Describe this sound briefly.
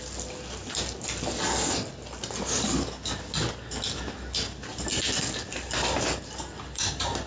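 Eating rice and egg curry by hand from stainless steel plates: fingers scrape, mix and tap the food against the metal in irregular short scrapes and clicks, along with chewing and lip-smacking.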